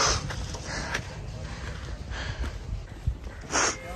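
A person breathing hard while climbing a steep trail: two loud breaths close to the microphone, one at the start and one near the end, over a steady low rumble on the microphone.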